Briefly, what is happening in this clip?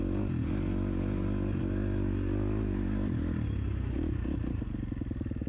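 KTM SX-F 250 motocross bike's single-cylinder four-stroke engine running loud and steady under throttle.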